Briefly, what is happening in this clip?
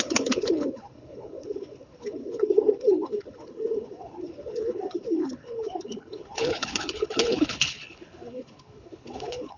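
A flock of Teddy pigeons cooing continuously, many birds overlapping, with several short bursts of wing flapping.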